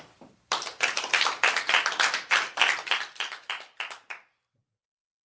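Audience applauding, starting about half a second in and lasting about four seconds, then cut off abruptly.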